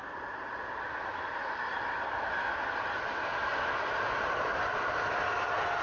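Pesa Elf EN76 electric multiple unit running past, growing steadily louder as it comes near, with a steady whine over the rumble of the train.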